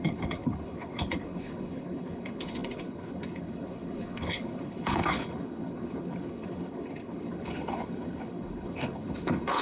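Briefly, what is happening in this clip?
Scattered metal-on-metal clinks and knocks from a small puller and a steel bar on a washing machine motor's heat-fitted pulley, irregularly spaced.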